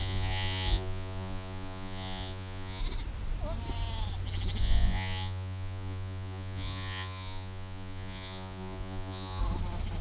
North Hamarsland, Tingwall, Shetland Islands, UK - Organic shetland sheep passing with their shepherd
This is the sound of Pete Glanville's Shetland sheep passing in a flock, on their way down to the large pen nearer to the house, where their health is checked, and where they get their supplementary feed. This flock is certified organic, and is one of the flocks whose fleeces are processed into Shetland Organics yarn. They are small sheep, with fleeces in many different colours, and of outstanding quality. Pete Glanville - their shepherd - was amazingly helpful to me during my visit to Shetland, and it was his suggestion that he bring the sheep in towards their pen, and that I place my microphones somewhere where I could document this moment. This recording was made by placing my EDIROL R-09 about halfway along the path the sheep take to their pen.
3 August 2013